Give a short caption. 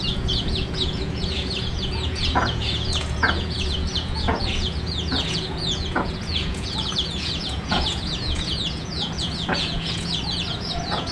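Many small birds chirping continuously: a dense run of rapid, high, short falling chirps.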